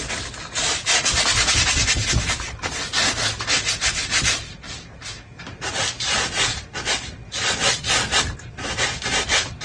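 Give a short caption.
Wide flat brush scrubbing oil paint onto canvas in many short back-and-forth strokes, the bristles rasping on the canvas weave.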